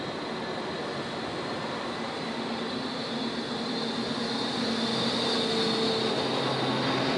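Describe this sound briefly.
SBB electric locomotive and its double-deck coaches moving through the station, with a motor whine climbing steadily in pitch as the train gathers speed.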